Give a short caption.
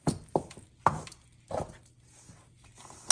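A spoon knocking and scraping against a stainless steel mixing bowl as flour and water are stirred into a dough.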